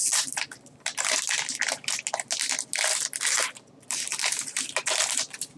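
Crinkling and rustling of a foil booster-pack wrapper and trading cards being handled, in quick runs with short pauses, stopping just before the end.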